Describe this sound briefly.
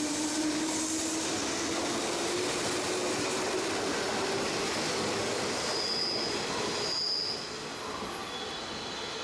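JR 201 series electric train pulling out of the station and running past, its motors giving a low tone that rises steadily in pitch as it gathers speed. High-pitched wheel squeal comes and goes over the rail noise.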